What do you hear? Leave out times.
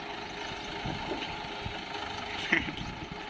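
Swaraj 843 XM tractor's diesel engine running as it pulls a loaded trolley through deep mud.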